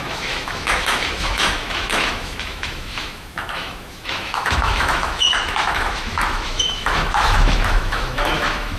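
Table tennis ball clicking off bats and the table in quick irregular rallies, with a couple of short high squeaks around the middle.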